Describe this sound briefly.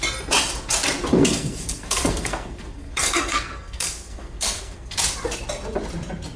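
Steel cut-and-thrust swords clashing and striking shields and armour in a fast, irregular run of sharp metallic clanks.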